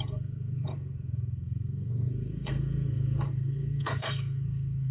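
A few sharp metal clicks and knocks from hand work on a walking tractor, the loudest a quick double knock about four seconds in, over a steady low hum.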